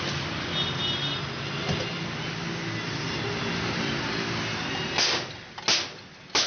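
Steady noise of road traffic and street bustle, then near the end four sharp cracks in quick succession from glass soda bottles being handled at the stall.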